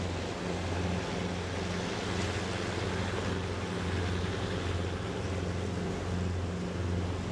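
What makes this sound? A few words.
diesel locomotive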